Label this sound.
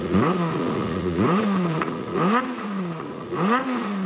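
motorcycle engine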